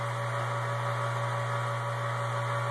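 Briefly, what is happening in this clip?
Steady hum and rush of a homebrew rig's pump recirculating hot wort through a plate chiller, with cooling water running through it.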